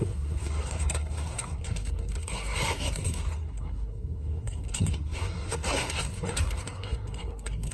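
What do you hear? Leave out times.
Rummaging through things in a car while searching for a paper receipt: scattered rustles, scrapes and light clicks over a low steady hum.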